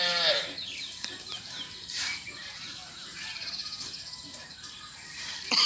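An animal's long call, falling in pitch, at the start. Faint short chirps follow. Near the end comes a quick run of four or five loud sharp clicks.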